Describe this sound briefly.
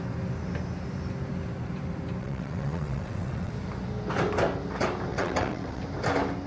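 Hydraulic excavators, a Kobelco and a Hitachi, working a trench: steady diesel engine drone with a faint steady whine, broken by sharp metallic clanks and knocks from the digging. The clanks come singly a few times.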